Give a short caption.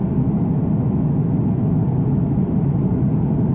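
Steady low drone inside an Airbus A330-900neo's cabin in cruise: engine and airflow noise.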